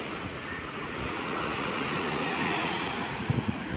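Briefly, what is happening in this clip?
Ocean waves breaking and washing up on a sandy beach in a continuous rush of surf, with wind rumbling on the microphone.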